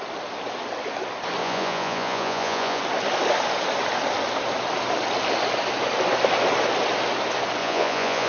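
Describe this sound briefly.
Steady rush of water, swelling and easing slowly, with a faint low hum underneath; the grebe makes no audible call.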